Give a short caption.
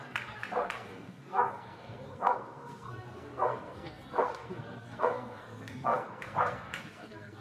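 A dog barking repeatedly while running an agility course.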